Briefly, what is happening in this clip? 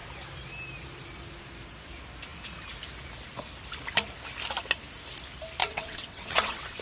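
Steel bowls scooping and splashing muddy water as a shallow ditch is bailed out by hand to expose fish. The splashes and scrapes come irregularly, several of them sharp.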